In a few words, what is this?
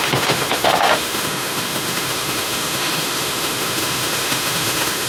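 handling noise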